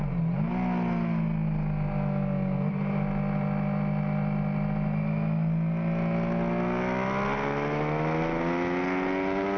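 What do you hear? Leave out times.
Triumph Speed Triple's three-cylinder engine heard from on board at track speed, with wind rushing over the microphone.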